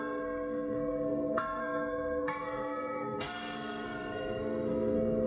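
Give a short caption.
Church tower bell ringing at close range.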